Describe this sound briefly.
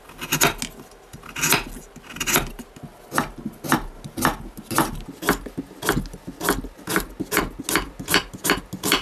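Santoku knife slicing through lotus root and kabocha squash onto a wooden cutting board: a steady run of crisp knife strikes.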